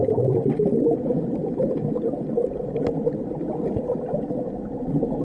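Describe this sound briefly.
Muffled underwater sound of a river heard from a submerged camera: steady gurgling and churning water, starting with a splash as the camera goes under.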